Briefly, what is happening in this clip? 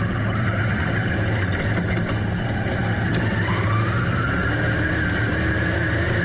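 Dirt track race car engines running hard on the track, their pitch slowly rising and falling as the throttle comes on and off.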